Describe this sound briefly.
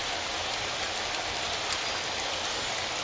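Steady rain falling: an even hiss with scattered individual drops ticking through it.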